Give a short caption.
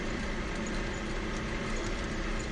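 Fiat 80-90 DT tractor's diesel engine running steadily while the tractor drives along the road, heard from inside the cab, with the cab rattling along.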